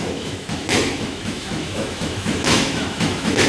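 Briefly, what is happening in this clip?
Boxing gloves smacking into focus mitts: sharp hits, singly and in quick doubles and triples, about a dozen spread unevenly.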